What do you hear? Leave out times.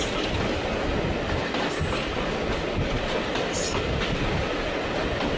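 Diesel-hauled heritage train running along the line, heard from out of a carriage window: wheels clattering over the rails.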